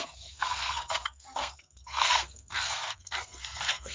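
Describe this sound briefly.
Hands scrubbing and stirring wet, gritty filter media in a plastic bucket: many irregular crunching, squishing strokes, with water running and dripping into the bucket from a pipe as the media is rinsed.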